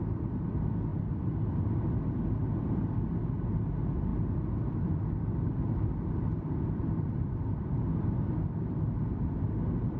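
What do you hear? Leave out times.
Cabin noise inside a Boeing 737-800 on approach with flaps extended.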